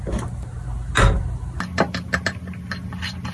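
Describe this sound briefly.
A wooden spoon knocking and tapping against a ceramic bowl and dish while rice is scooped out, about a dozen sharp knocks at irregular intervals.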